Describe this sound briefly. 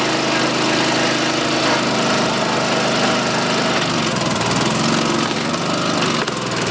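Small gas engine of a 25-ton hydraulic log splitter running steadily, its note shifting a few times as the splitter works.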